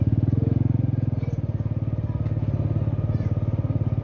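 A small motorcycle engine running steadily under way, heard from on the bike itself, with an even, rapid pulsing.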